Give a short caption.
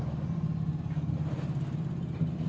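A large engine idling steadily, a low, even engine note.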